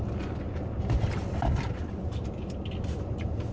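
Sipping soda through a straw from a paper fountain cup, with light handling clicks and one sharp tap about a second in. A steady low hum of the car cabin runs underneath.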